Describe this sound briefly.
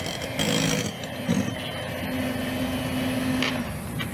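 Electric hand mixer running at speed.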